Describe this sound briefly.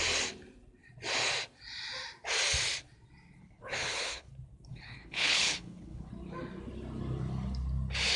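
A child blowing a series of short puffs of breath onto a small plastic toy fan to make its blades spin.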